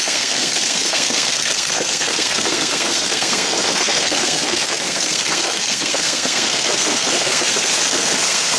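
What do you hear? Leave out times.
Heavy hailstorm: hailstones about an inch across pouring down in a dense, steady clatter on pavement, parked cars and the ground.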